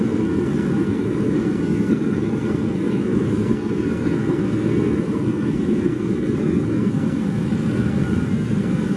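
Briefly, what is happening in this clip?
Propane burner firing into a small refractory-brick furnace used to melt aluminum for casting: a steady, low rushing noise of the flame that stays at an even level.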